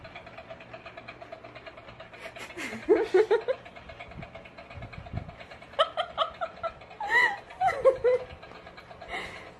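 A person laughing in short bursts, over a steady low hum with a faint rapid buzz.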